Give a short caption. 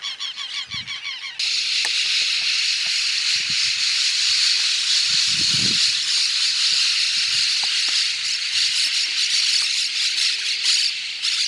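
Outdoor marsh ambience: a dense chorus of rapid, repeated high calls from wild animals.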